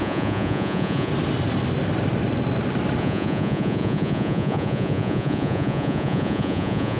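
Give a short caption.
Steady on-road noise from riding a motorbike in dense scooter traffic: the bike's own engine hum and road noise mixed with the many motorbikes around it.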